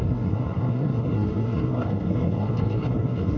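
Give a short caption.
Air rushing over a model airplane and its onboard camera as it glides with its motor throttled back.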